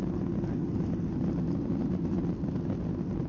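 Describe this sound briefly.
Boeing 737-800's CFM56-7B jet engines at take-off thrust, heard from inside the cabin during the take-off roll and lift-off. It is a steady, loud noise, heavy in the low end.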